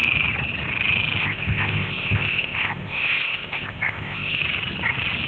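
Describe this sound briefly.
A dense chorus of many frogs calling together, faint, steady and unbroken, swelling and easing slightly.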